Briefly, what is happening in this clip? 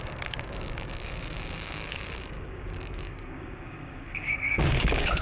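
Dashcam recording of a car driving, with steady engine and road noise from inside the car.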